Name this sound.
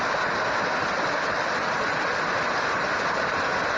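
waterfall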